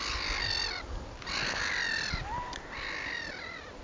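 A bird calling three times outdoors, each call about two-thirds of a second long with short gaps between.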